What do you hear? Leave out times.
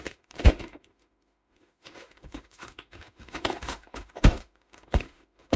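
Plastic clamshell VHS tape case being worked by hand.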